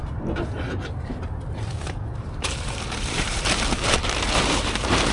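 Plastic bags of mulch crinkling and scraping as they are handled off a plastic-wrapped pallet; a dense rustle starts about two seconds in and runs for about three seconds.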